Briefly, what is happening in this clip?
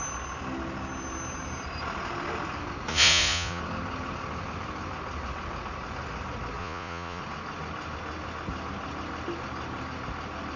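Transit bus engine running steadily.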